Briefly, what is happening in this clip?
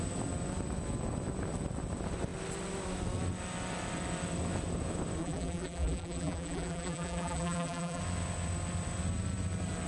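DJI Phantom FC40 quadcopter's motors and propellers buzzing as heard from the drone's own camera, the pitch rising and falling with the throttle during low flight. A steady high-pitched whine runs beneath it.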